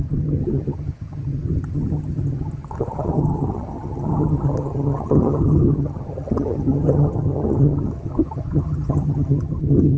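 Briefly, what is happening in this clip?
Underwater sound picked up by a GoPro Hero5 in shallow sea water: a muffled, irregular rumbling and rushing of water moving around the camera, rising and falling in uneven surges.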